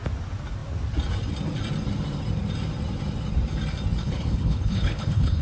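Front wheel of a T1N Mercedes Sprinter van spinning, its wheel bearing scraping as it turns over a low rumble, starting about half a second in. This is the sign of a wheel bearing starting to go bad.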